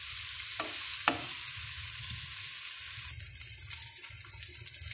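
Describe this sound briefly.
Tofu cubes sizzling as they are stir-fried in a non-stick wok.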